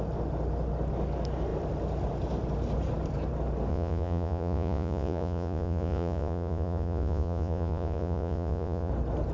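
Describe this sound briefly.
Fishing boat's engine running steadily with a low, even hum, under wind and wave noise.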